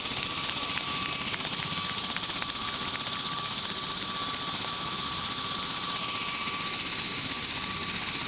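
Bell Boeing V-22 Osprey tiltrotor running on the ground with its proprotors turning, its twin turboshaft engines giving a steady whine over a dense rushing rotor noise.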